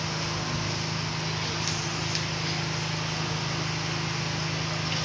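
Steady room noise: an even hiss with a low, steady hum underneath.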